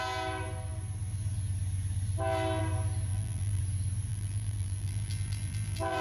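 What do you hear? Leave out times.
Air horn of Union Pacific GE AC4400CW locomotive #5691 sounding the grade-crossing signal.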